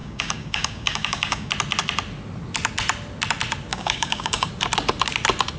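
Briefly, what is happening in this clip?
Typing on a Mountain Everest Max mechanical keyboard with Cherry MX Red linear switches.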